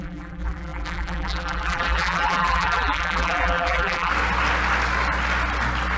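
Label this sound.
audience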